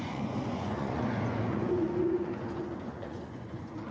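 Freightliner Columbia tractor-trailer dump truck driving past: a steady diesel engine and tyre rumble that is loudest about two seconds in, with a brief steady hum, then fades as it moves away.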